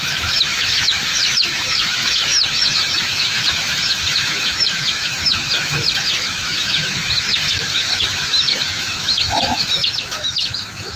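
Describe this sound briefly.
Chicks peeping rapidly and continuously, many short high-pitched peeps overlapping, with a few lower clucks from the mother hen as she forages with them.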